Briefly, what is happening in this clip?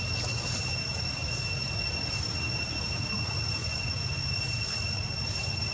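Insects singing in a steady, unbroken high-pitched drone over a faint low rumble.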